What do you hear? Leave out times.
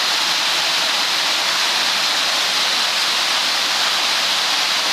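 Underground waterfall in a cave passage pouring down over rock: a loud, steady rush of falling water that does not change.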